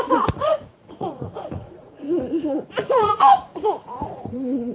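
A baby laughing and babbling in short bursts, with a single sharp click about half a second in.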